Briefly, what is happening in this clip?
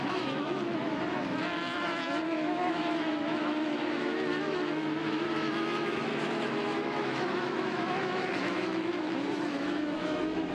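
Several UTV race engines running hard and revving, their overlapping pitches rising and falling continuously as the vehicles race.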